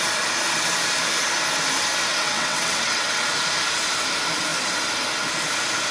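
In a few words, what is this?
jet engine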